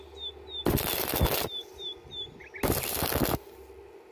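Stick-welding arc on thin steel tubing, crackling and spitting in short bursts under a second long with pauses between, the electrode arc struck and broken again and again. This stop-start welding keeps the thin metal from burning through.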